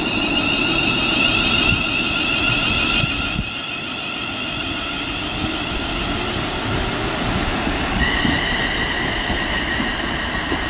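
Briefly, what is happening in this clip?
Class 380 (Siemens Desiro) electric multiple unit pulling away from the platform, its traction motors whining in several tones that slowly rise in pitch as it gathers speed, over wheel and rail noise.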